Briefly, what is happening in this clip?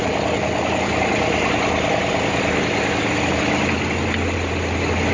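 Inboard engine of a classic wooden runabout running steadily while underway, with rushing wind and water noise.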